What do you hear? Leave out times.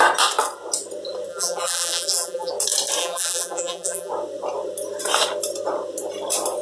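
Kitchen utensils clinking and scraping against a frying pan and plate as pan-fried salmon fillets are lifted out, over a faint sizzle of hot oil.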